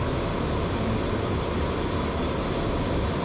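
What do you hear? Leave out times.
Steady in-flight cockpit noise of a HondaJet on approach: rushing airflow and the hum of its GE Honda HF120 turbofan engines, with a thin steady tone.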